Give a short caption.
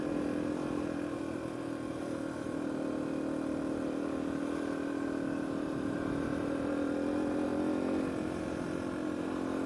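Yamaha TW200's single-cylinder four-stroke engine running at a steady, light throttle as the bike is ridden along a dirt track, its note shifting only slightly in pitch.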